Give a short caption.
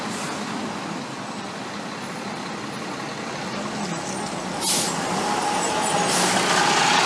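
Buses in street traffic.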